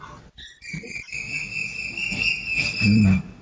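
A faint, high-pitched whistling tone that glides up briefly at its start, then holds one steady pitch for nearly three seconds.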